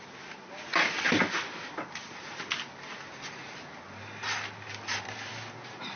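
Knocks and rustling from large stretched-canvas paintings being handled and swapped: two sharp knocks about half a second in, then softer taps and rustles.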